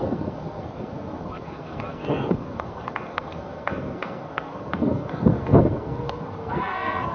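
Distant shouted calls from cricketers across an open field, loudest near the end, over outdoor background noise, with a few faint sharp clicks scattered through.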